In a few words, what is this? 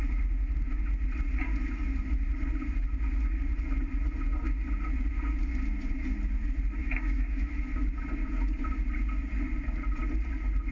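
wind and water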